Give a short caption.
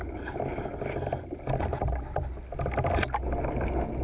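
Windsurf board sailing at speed, heard from a boom-mounted GoPro in its waterproof housing: a low wind rumble, rushing water and spray tapping the housing.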